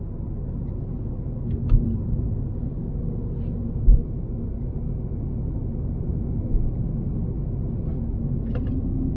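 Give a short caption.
A car's low, steady driving rumble heard from inside.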